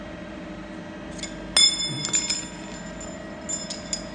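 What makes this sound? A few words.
metal rods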